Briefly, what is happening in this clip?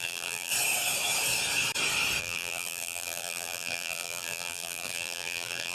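Sawmill band saw running: a steady, high hiss with no pauses.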